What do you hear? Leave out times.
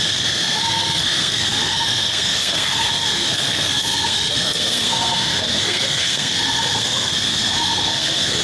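Steady, unbroken high-pitched insect drone.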